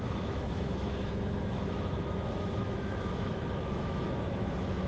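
Steady low engine hum with a faint high whine, heard from inside a car through the glass.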